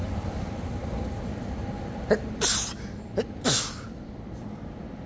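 A man sneezes twice, about a second apart, each a short hissy burst that is the loudest sound here, over a steady machinery hum.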